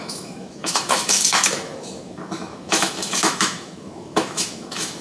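Small screwdriver turning the tiny corner screws out of a laptop's LCD screen frame: three short bursts of quiet clicks and scrapes, about a second in, around three seconds in, and near the end.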